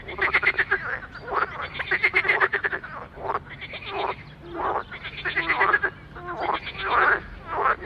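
Green water frog croaking: a series of about six rattling, rapidly pulsed calls, each about a second long, made as its vocal sacs inflate at the corners of the mouth.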